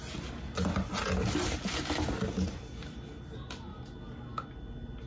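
Plastic hand-soap bottles being handled in a cardboard box: a sharp knock at the start, then a run of clicks, knocks and rustling about half a second in that lasts around two seconds, and one more light click near the end.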